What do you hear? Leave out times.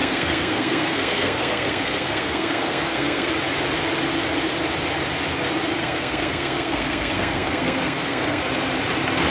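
Lionel O-gauge toy trains running on tubular three-rail track.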